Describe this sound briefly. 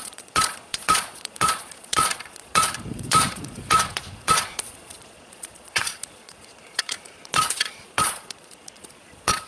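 Hand hammer forging hot steel.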